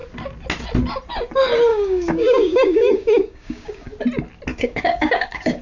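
A man and a woman laughing together in bursts, with a couple of sharp knocks about half a second in.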